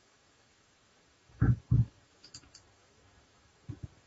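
Two low thumps about a third of a second apart near the middle, followed by a few faint high clicks and a small knock near the end, over near silence.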